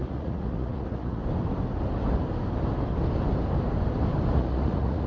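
Steady low rumble of a car driving on a paved road, with some wind noise on the microphone. It gets slightly louder about a second in.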